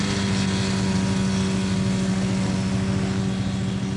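Hummel Aviation UltraCruiser ultralight's engine and propeller running at a steady pitch as the aircraft flies past low.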